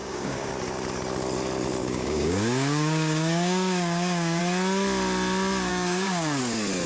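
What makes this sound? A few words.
chainsaw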